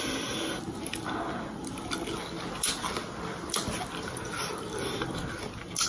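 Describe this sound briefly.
Close-up chewing and biting of juicy Marian plum (maprang) slices, with sharp crunches and wet mouth clicks at irregular intervals.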